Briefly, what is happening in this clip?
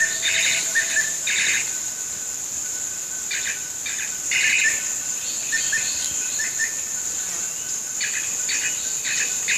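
Steady high-pitched insect drone, with assorted forest bird calls over it.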